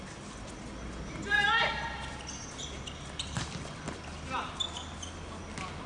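Players shouting across a football pitch, with a loud call about one and a half seconds in and fainter calls later. A single sharp knock of a football being kicked about three seconds in.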